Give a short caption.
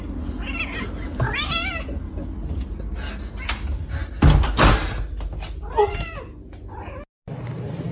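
A cat meowing repeatedly.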